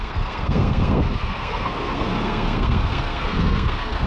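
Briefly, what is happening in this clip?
Isuzu NPS truck's diesel engine running as the truck drives slowly past, with wind buffeting the microphone.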